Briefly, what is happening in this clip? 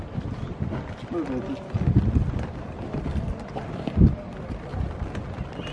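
Wind buffeting the microphone as an uneven low rumble.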